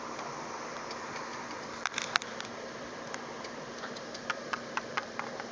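Steady drone of a string trimmer (weed eater) running, with sharp clicks and taps of plastic toy figures being handled on a table, the loudest pair about two seconds in.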